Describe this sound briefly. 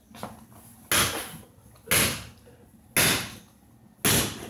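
A partly frozen plastic water bottle being banged against a hard surface to crack the ice inside.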